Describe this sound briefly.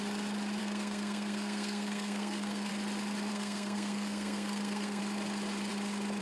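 Billy Goat KV600 walk-behind leaf vacuum running at a steady speed: its engine and fan make a loud, constant drone with a strong steady hum, the air noise of leaves being sucked in over it.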